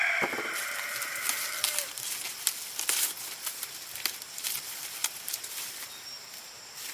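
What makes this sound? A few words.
rooster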